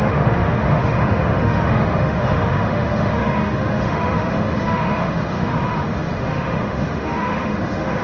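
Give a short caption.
Four D-18T turbofans of an Antonov An-124 at takeoff power, a steady jet rumble that slowly fades as the freighter climbs away.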